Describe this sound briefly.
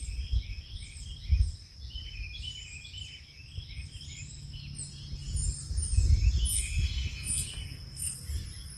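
Several birds chirping and singing faintly, with short calls repeating throughout over a steady high whine.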